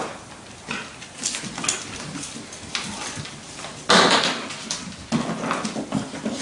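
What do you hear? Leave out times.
Airedale terrier running and scrabbling on a hardwood floor: claws skittering and paws thudding, with knocks as it bumps into things.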